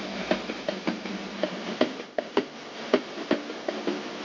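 Mountain bike rattling as it rides along pavement: light, irregular clicks and ticks, about three or four a second.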